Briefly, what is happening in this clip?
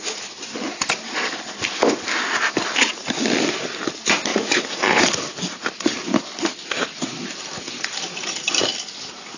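Cardboard box being handled and opened.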